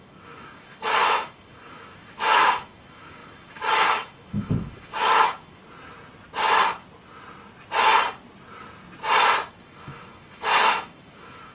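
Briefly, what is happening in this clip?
A person blowing up a clear latex balloon by mouth.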